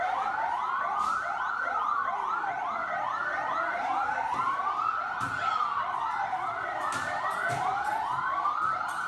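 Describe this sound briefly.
Fire truck siren sounding continuously.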